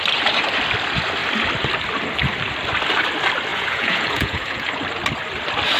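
Fast-flowing river water rushing, a steady noisy rush, with a couple of sharp knocks about halfway through.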